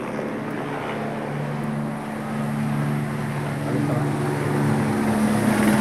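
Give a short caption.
Low-flying aircraft passing overhead.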